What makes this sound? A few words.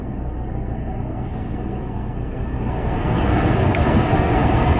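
car air conditioner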